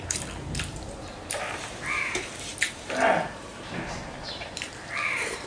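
Eating with the hand from a steel plate: fingers mixing and scraping rice on the plate, chewing and wet lip smacks in short irregular clicks. A few short, rough voice-like sounds stand out, the loudest about three seconds in.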